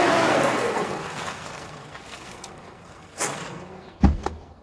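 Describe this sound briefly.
A pickup truck drives up.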